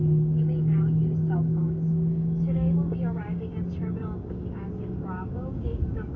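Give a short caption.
Jet airliner engines heard inside the cabin while the aircraft slows and taxis after landing.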